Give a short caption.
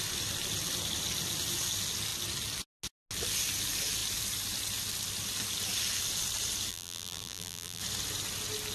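Masala-coated fish sizzling steadily as it shallow-fries in oil on a flat tawa pan.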